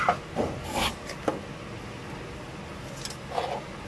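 A few sharp metallic clicks and scrapes of a hand tool working a circlip into its groove on the gear-shift cable joint, most of them in the first second and a half, then a softer knock. The circlip is a stiff fit.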